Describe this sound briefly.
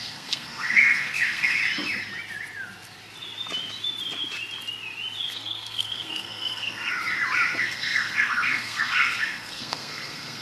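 Forest birds calling.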